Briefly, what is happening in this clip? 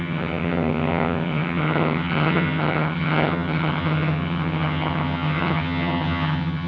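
Boeing 737 jet engines at takeoff power as the airliner climbs out, a steady roar with a thin high whine over it in the first part.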